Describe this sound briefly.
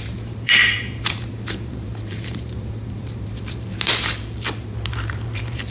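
Hands handling soft modelling clay and its plastic container: scattered small clicks and taps, with a few longer sticky, crackly squishes as the clay is pressed and kneaded, over a faint steady low hum.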